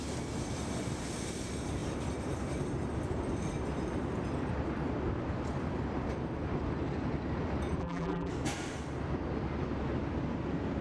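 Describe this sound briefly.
Scrap metal sliding and clattering out of a steel lugger container tipped up by a 50,000 lb lugger hoist, a dense metallic rattle that swells and eases in waves, over a diesel truck engine running.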